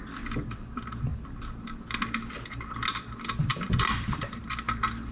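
Irregular light clicks and taps of small metal hardware being handled: a bolt and its fittings worked through a chrome passing-light bracket. A slightly sharper click comes about three and a half seconds in.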